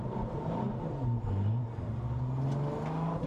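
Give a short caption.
Engine of a 1000 hp R35 Nissan GT-R D1GP drift car heard from inside the cabin, its revs rising and falling over and over through a drift run, with tyres squealing.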